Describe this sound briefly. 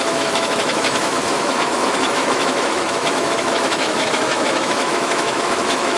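Tractor engine running under load, driving a PTO rotary tiller that churns grass into the soil: a steady mechanical din with a faint, slightly wavering whine.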